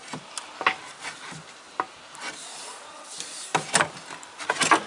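Wooden pallet boards being pried apart with a metal bar: irregular creaks and cracks of the wood under leverage, with a burst of louder cracking near the end.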